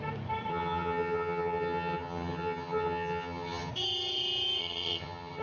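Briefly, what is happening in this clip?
Vehicle horns honking in stop-and-go traffic over the low rumble of idling engines.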